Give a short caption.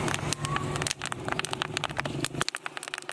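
Hot sand and grain being stirred and scraped with a metal scoop in a large iron roasting pan, with dense rapid crackling from the corn kernels and chickpeas roasting in the sand.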